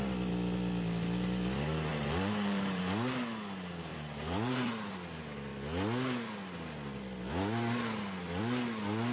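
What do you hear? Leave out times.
Small 22cc two-stroke hedge trimmer engine running steadily, its pitch stepping up and later settling back down.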